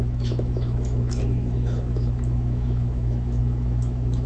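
Soft, wet mouth clicks and smacks every second or so as sauce is sucked off the fingers and chewed, over a steady low hum.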